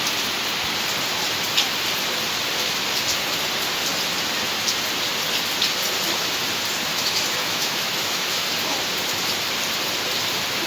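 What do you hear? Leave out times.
Steady rain falling, with scattered drops ticking on hard surfaces.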